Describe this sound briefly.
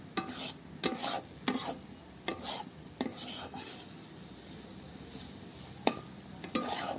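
Spatula stirring and scraping chopped goat liver around a kadai as it is dry-fried in oil.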